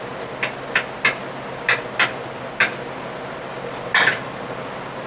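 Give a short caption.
Light taps and clinks on a drinking glass of water as a cookie is dropped in and handled: a scattering of small clicks.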